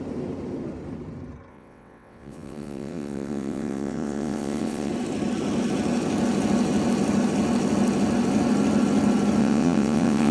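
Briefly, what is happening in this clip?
Narwal Freo robot mop's base station washing the mop pads: a steady mechanical whir with a low hum.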